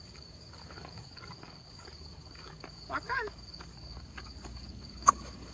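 A single sharp click from a handheld training clicker about five seconds in, the marker that tells the horse he has done the right thing. Under it, a steady high trilling of insects.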